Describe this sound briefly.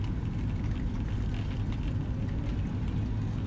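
Caterpillar excavator's diesel engine running steadily, heard from inside the cab while the bucket works loose gravel, with occasional light clicks and knocks.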